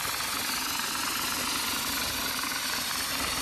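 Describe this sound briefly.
Compressed-air hopper spray gun spraying concrete onto a block wall: a steady hiss of air and spray.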